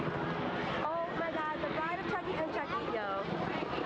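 Excited children's voices, high-pitched and overlapping, over a steady low hum.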